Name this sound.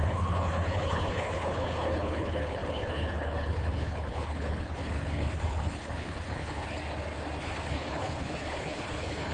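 freight train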